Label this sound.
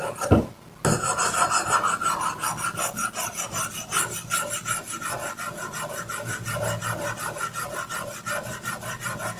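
sharpening stone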